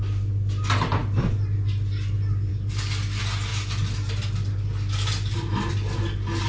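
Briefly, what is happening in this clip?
Things being moved about inside a kitchen cupboard: irregular light clattering and knocks.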